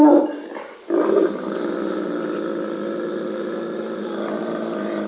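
A bloodhound's bark trailing off in the first half second. After a short pause, a much quieter steady drone with a held pitch runs for about four and a half seconds and cuts off just after the end.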